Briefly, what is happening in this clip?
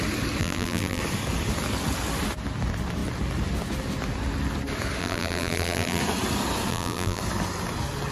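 Steady rain falling on wet pavement, an even hiss, over a low rumble of wind on the microphone.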